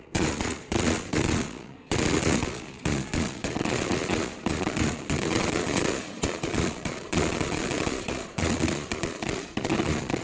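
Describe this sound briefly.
Fireworks display.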